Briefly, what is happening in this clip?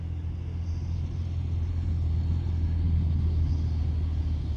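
Bus engine running and road noise heard from inside the passenger cabin of a moving MSRTC bus.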